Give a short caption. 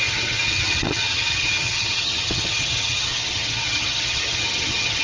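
A small 12 V DC motor runs steadily with a whir as it moves the automatic clothes-drying rack.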